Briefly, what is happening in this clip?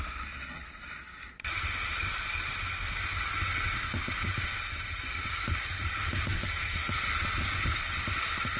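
Skis sliding and scraping over firm spring snow on a downhill run, a steady hiss with short scrapes at the turns. Wind rumbles on the microphone underneath.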